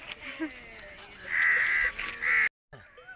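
A bird calls twice, about one and a half seconds in: a longer call, then a shorter one. Faint voices sit underneath, and the sound cuts out briefly near the end.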